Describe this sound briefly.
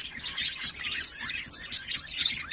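A flock of budgerigars chirping and chattering nonstop, many birds calling over one another.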